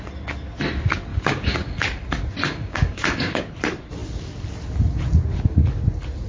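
Footsteps on a paved driveway, quick sharp steps about three or four a second. They stop about three and a half seconds in, and a low rumble follows near the end.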